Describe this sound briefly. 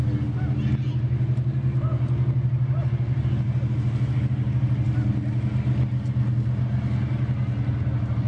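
An engine running steadily at one constant pitch, with a deep, even hum.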